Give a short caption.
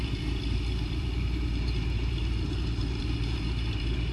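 A motor vehicle engine running steadily with a low, even drone and no change in revs.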